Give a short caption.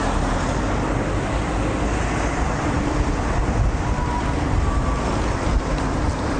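Steady street noise with road traffic: an even rumble of passing vehicles and outdoor background noise, with no distinct events.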